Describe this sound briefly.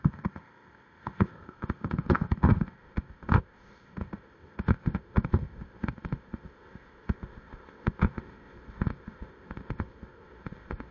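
A bike-mounted camera and its mount rattling and knocking as the bicycle rides over rough road: dense, irregular clattering knocks in bursts.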